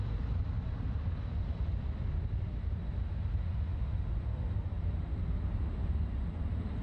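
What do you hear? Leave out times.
Boeing 767-300 freighter's twin turbofan engines running loud with a deep rumble.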